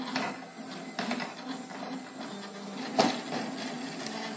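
Stepper motors of a compact RepRap-style 3D printer whining in short runs at shifting pitches as the axes move, with a few clicks and a sharper knock about three seconds in.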